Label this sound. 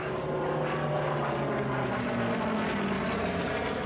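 propeller aircraft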